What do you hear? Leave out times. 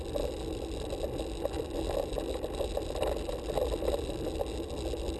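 Steady, muffled rumble of a road bicycle riding uphill, heard through a handlebar-mounted camera: tyres on tarmac and road vibration, with air rushing over the microphone.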